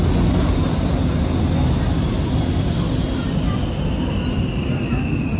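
Passing Zurich city tram: a high electric whine that slowly falls in pitch over a low rumble of wheels on rail.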